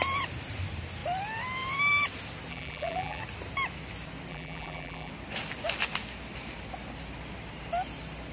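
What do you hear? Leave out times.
Trapped ferret-badger crying in distress: first short squeaks.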